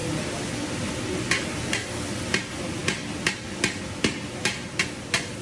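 Long metal spatula clanking against the side of a large iron wok as shredded vegetables are stir-fried: about ten sharp strikes, two to three a second, starting about one and a half seconds in, over a steady background rush.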